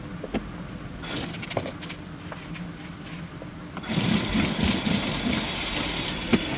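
Kitchen mixer tap turned on about three and a half seconds in, then water running steadily and faintly into a stainless steel sink. Before that, only a few faint clicks.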